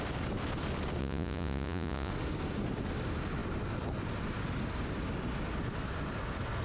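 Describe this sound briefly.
Kart engine running steadily at racing speed, with wind buffeting the microphone.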